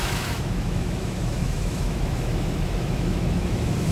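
Steady low rumble of tunnel car wash machinery heard from inside the car's cabin, with a hiss of rinse water spraying on the car that fades out about half a second in.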